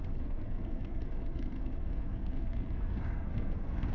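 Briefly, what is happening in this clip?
Steady road noise from inside a moving car: tyre and engine drone with a constant low hum.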